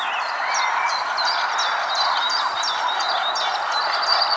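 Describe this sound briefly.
Small birds chirping and trilling repeatedly over a steady rushing background noise.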